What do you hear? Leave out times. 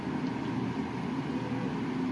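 Egg batter and a chicken cutlet sizzling steadily in hot oil in a nonstick wok, while a metal spoon works the frying batter.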